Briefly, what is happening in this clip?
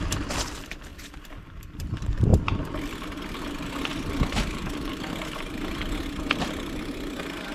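Bicycle rolling along a dirt path, its tyres running over the ground and the frame and parts rattling with sharp knocks over bumps, the rear hub's freewheel ticking.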